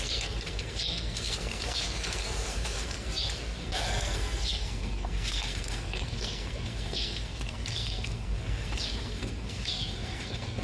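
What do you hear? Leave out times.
Cats crunching dry kibble and eating from small bowls: a run of quick, irregular crisp crunches and clicks over a low outdoor rumble.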